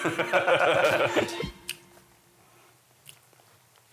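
Laughter: a quick run of short bursts lasting about a second and a half, then it stops and there is near silence with a faint tick.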